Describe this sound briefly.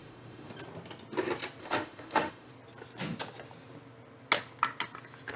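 Hand tools and small parts being handled on a workbench.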